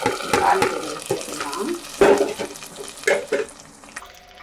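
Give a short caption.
Steel ladle clinking and scraping against a steel kadai as the fried tempering is stirred and scraped out.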